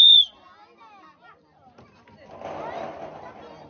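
One short, loud whistle blast, a single high note that ends within half a second, marking the start of a turn in the game; faint crowd murmur follows.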